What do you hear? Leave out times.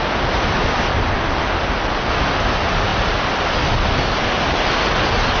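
Surf breaking and washing along a sandy shore, heard as a steady wash, with wind rumbling on the microphone underneath.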